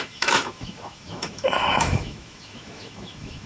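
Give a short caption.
A run of sharp clicks and knocks.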